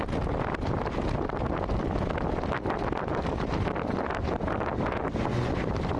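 Strong wind buffeting the microphone: loud and continuous, with a heavy low rumble and quick crackling gusts throughout.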